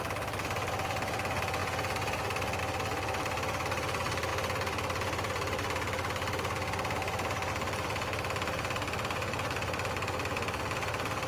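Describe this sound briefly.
Film projector running.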